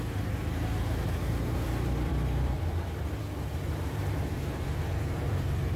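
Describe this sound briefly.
A CNG auto-rickshaw's small engine running steadily, heard from inside the open-sided cab, over a steady hiss of rain and tyres on the wet, waterlogged road.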